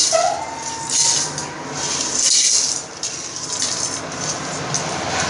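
Whole dry spices (coriander, cumin and fennel seeds, peppercorns) rattling as they are tipped by hand off a steel plate into a pan for dry roasting, in three short pours over the first few seconds.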